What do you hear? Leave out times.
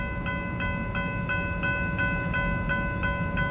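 Railroad grade-crossing bell ringing with an even, rapid beat while a freight train shoves its cars toward the crossing.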